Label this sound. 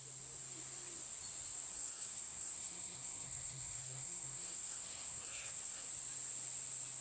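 cicada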